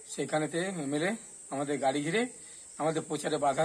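A man speaking Bengali in three short phrases with pauses between, over a faint steady high-pitched whine.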